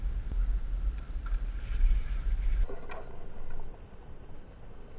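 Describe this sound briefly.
Wind buffeting an outdoor microphone with a heavy low rumble, with a few brief faint clicks and splashes.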